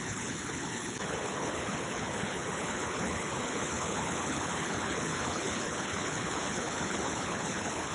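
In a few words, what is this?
stream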